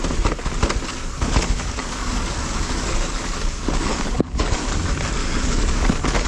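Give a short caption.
Amflow PL Carbon e-mountain bike descending over roots on a leaf-covered trail: a steady rush of tyre and riding noise with frequent small knocks. Through it runs a light rattle from the bike, whose cause the rider doesn't know and which he judges to stay within limits.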